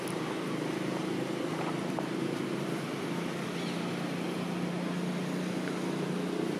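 Steady low motor hum over an even background hiss, with a few faint high chirps.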